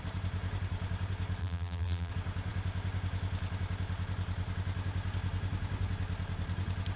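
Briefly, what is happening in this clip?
A motor vehicle's engine running steadily with a fast, even throb.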